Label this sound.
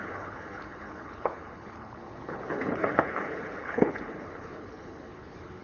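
gunshots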